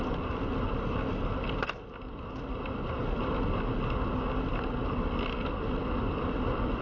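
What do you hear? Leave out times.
Steady rush of wind and tyre noise from a road bike ridden at speed.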